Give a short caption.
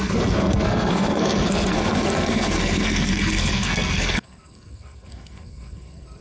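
Handling and rustling of a woven plastic sack holding freshly caught fish and eels.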